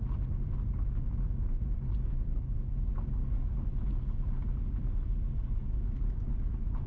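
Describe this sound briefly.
Car driving slowly over a rough unpaved road: a steady low rumble of engine and tyres, with scattered light ticks.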